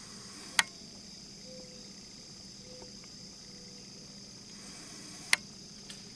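Steady high-pitched chorus of insects chirring in the background. Two sharp clicks, about half a second in and again about five seconds in, stand out as the loudest sounds.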